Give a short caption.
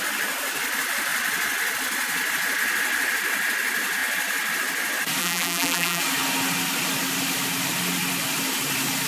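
Large horizontal band sawmill running, its blade sawing through a big timber block with a steady hiss. The sound changes abruptly a few times, and in the later part a steady motor hum comes through.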